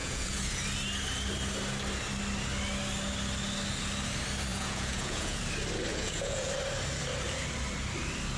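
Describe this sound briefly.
Several Tamiya radio-controlled model cars racing, their electric motors whining high and gliding up and down in pitch as the throttle is opened and let off.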